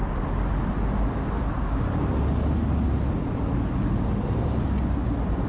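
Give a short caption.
Steady road traffic on a wide city avenue.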